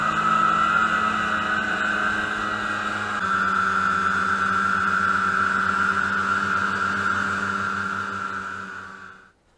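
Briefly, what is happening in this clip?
Snowmobile engine running under way.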